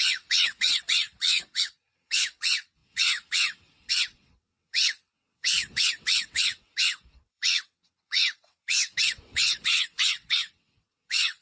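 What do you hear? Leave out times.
Fennec fox crying.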